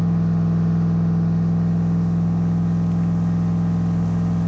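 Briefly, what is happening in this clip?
Swapped 6.0-litre V8 in a Chevy Silverado, with a Texas Speed 223/226 cam, Kooks headers and a Borla XR-1 muffler, accelerating through the gears.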